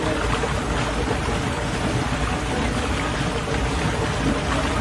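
Whirlpool spa jets churning the water: a steady rushing, bubbling noise.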